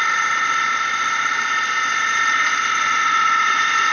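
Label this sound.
boat engine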